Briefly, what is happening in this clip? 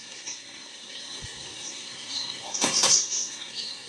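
Metal spatula stirring chicken in an aluminium wok, with a few sharp clinks and scrapes against the pan over a faint sizzle. Short high chirps recur in the background.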